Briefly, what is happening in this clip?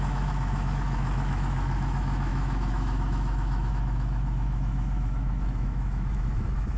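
John Deere 8200 tractor's six-cylinder diesel engine running steadily at idle.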